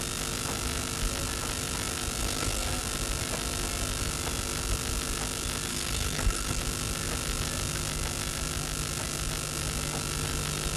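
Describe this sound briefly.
Steady hiss with a low electrical hum, nothing else happening: recording noise.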